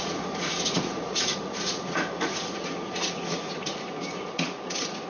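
Wooden spatula stirring and scraping roasted sweet potato cubes around a foil-lined sheet pan: soft, irregular scrapes and light clicks as the cubes are pushed about, over a faint steady hum.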